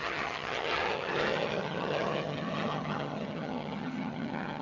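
RAF Hawk T1 jet trainer's Adour turbofan, loud as the jet passes, then fading and dropping lower in pitch as it flies away.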